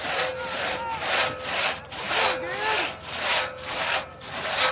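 Two-man crosscut saw being pulled back and forth through a large log, about two cutting strokes a second, with a thin ringing tone through the strokes.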